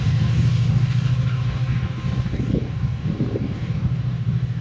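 Class 68 diesel locomotive's Caterpillar V16 engine running as it moves away, a low steady drone that fades gradually.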